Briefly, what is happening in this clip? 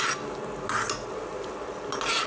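Steel spoon scraping and clinking against a steel frying pan and a plate as fried onions are scooped out.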